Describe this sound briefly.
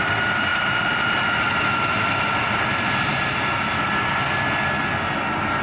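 Jet engines of KC-135 and KC-46 tanker aircraft running on the runway: a steady engine rush with a high whine that drifts slightly lower.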